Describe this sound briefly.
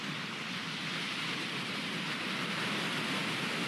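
Ocean surf breaking and washing up a sandy beach.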